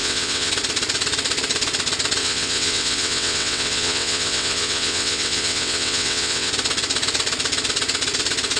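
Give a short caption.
Stuart 4A model steam engine running steadily under load, driving a generator: a fast, even beat of exhaust chuffs with steam hiss.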